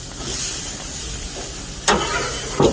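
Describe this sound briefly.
Shrimp and scallops sizzling lightly on a hot gas grill grate.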